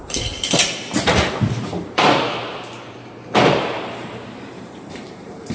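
Handling and rustling, then two sharp knocks on a plastic cooler about a second and a half apart as a large fish is grabbed out of it.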